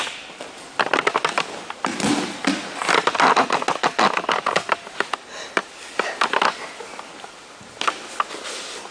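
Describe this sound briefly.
Grappling on tatami mats.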